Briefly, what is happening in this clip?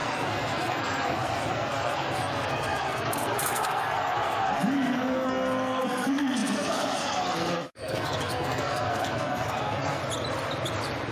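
Basketball arena ambience: steady crowd noise with a basketball being dribbled on the hardwood court.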